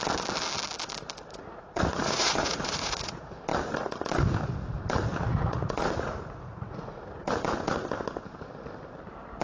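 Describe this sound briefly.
Tai Pan Rampage 150-shot firework cake firing, its tubes going off in fast, uneven clusters of shots and bangs, with stretches of dense crackling and short lulls between volleys.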